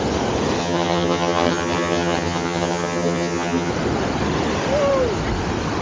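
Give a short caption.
Small surf breaking and washing up a sandy beach, with wind blowing across the microphone.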